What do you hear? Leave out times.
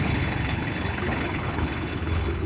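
Street traffic: vehicle engines running with a steady low rumble, with people talking in the background.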